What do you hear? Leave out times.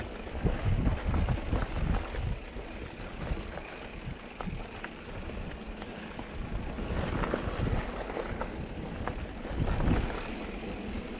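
Mountain bike riding down a dirt trail: continuous tyre and trail rumble with irregular knocks and rattles from bumps.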